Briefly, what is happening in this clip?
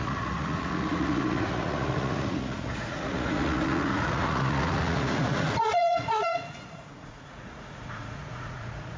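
Scania V8 truck driving past with a steady engine rumble.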